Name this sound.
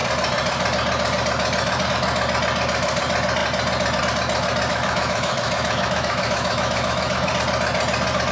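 motorcycle engine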